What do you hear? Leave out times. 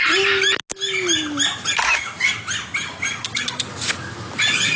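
Puppy whining and yipping in short high calls, with runs of quick tapping clicks.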